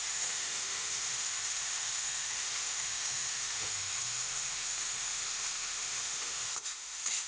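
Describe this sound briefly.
Sliced tomatoes sizzling in hot oil in a metal wok, a steady hiss.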